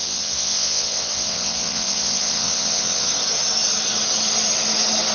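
SWZ7009 CNC beam drilling machine starting up in its drilling test. A loud, steady hiss of air or spray cuts in at once, and a steady low hum joins about a second in.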